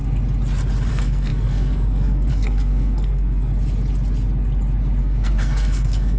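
Steady low drone of an idling car, heard from inside the cabin, with faint crunching of fries being chewed.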